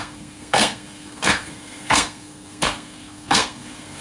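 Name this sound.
clicking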